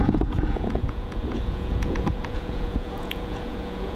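Steady low rumble of room noise with a thin steady hum, and a few faint clicks as the navigation button of a handheld spectrocolorimeter is pressed.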